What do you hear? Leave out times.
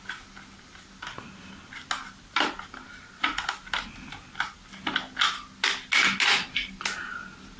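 Small screwdriver turning screws in the plastic battery cover of a toy robot, with light irregular clicks and scrapes of plastic being handled.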